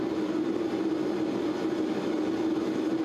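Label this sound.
propane forge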